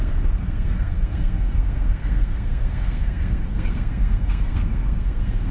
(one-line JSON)
{"title": "Praha, Zizkov, freight train", "date": "2011-06-23 22:30:00", "description": "heavy diesel engines move container waggons around, everything is vibrating", "latitude": "50.09", "longitude": "14.48", "altitude": "258", "timezone": "Europe/Prague"}